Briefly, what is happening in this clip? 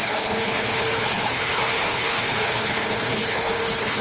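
Bagless upright vacuum cleaner running steadily with a motor hum and a thin high whine, its pitch wavering a little as it is pushed back and forth over carpet, sucking up confetti and sequins.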